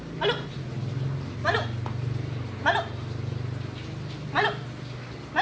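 Shiba Inu barking: about five short, sharp barks a second or so apart, each falling in pitch, over a steady low hum.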